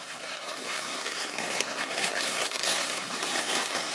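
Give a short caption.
Latex modelling balloons rubbing and creaking against each other and against hands as they are twisted and tucked into a pinch twist, with a few sharp clicks.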